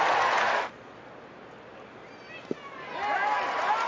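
Ballpark crowd cheering a strikeout, cut off sharply about a second in. Near the end, a single sharp pop of a pitch smacking into the catcher's mitt is followed by the crowd's cheer building again.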